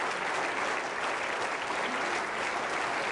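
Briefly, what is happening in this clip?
A large audience of several hundred people applauding a speech, steady and unbroken for a long stretch.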